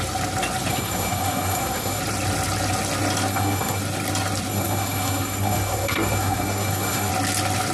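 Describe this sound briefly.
Meat and potato curry simmering in an aluminium pot over a gas flame, under a steady low hum.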